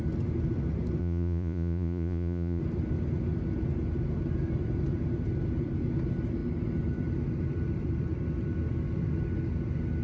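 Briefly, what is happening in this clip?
Boeing 737-900ER's CFM56-7B jet engines at takeoff thrust, heard from inside the cabin over the wing. A loud, steady roar with a low drone and a faint high whine carries through the takeoff roll and liftoff.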